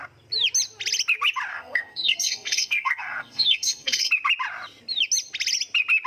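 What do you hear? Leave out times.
White-rumped shama (murai batu) singing.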